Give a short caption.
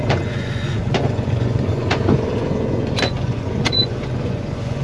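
Boat engine idling with a steady low hum.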